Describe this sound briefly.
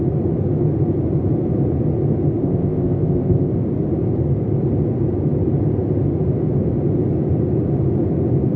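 Steady low rumble inside an airliner cabin in cruise flight: jet engine and airflow noise coming through the fuselage.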